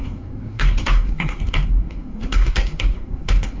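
Typing on a computer keyboard: a quick, irregular run of key clicks as a spreadsheet formula is keyed in and entered.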